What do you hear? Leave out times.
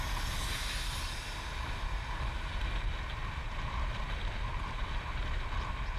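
Wind buffeting a body-mounted camera microphone on a moving motorcycle at about 45 km/h, over the steady running of the motorcycle's engine.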